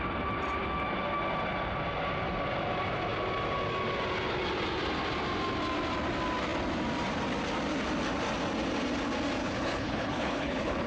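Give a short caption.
Airbus A380-842 with four Rolls-Royce Trent 972 engines at takeoff power, climbing out past.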